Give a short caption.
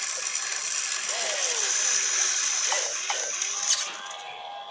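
Radio-controlled excavator's electric motors whirring in bursts as the arm lifts, swings and dumps dirt into the dump truck, the hiss switching on and off with each movement.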